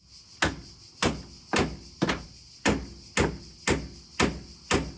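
Hammer blows struck in an even rhythm, about two a second, beginning about half a second in.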